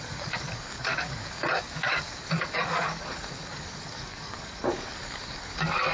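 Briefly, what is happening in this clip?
Sliced sweet peppers and onions frying on a metal baking tray over a wood fire, with a soft sizzle. A utensil scrapes and clicks irregularly across the tray as they are stirred.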